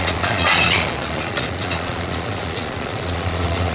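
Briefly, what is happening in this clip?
Diesel locomotive engine running with a steady low rumble as the locomotive creeps slowly forward toward a container flatcar.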